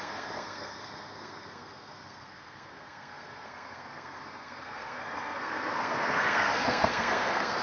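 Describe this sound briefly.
A road vehicle passing by.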